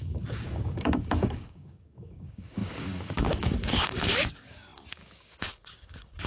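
Handling noise from a hand gripping and turning the phone on its mount: a few short knocks and clicks, and a longer rubbing scrape around the middle.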